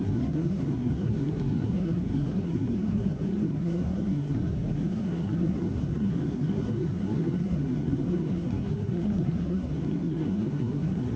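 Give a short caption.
Cabin noise inside a Boeing 737-800 taxiing, its CFM56-7B turbofans running steadily at taxi power: a low, even rumble with a steady hum and a faint higher whine above it.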